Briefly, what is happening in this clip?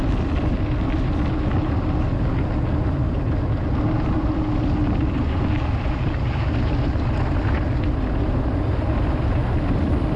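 Steady rush of wind buffeting the microphone, with rolling tyre noise from a mountain bike in motion.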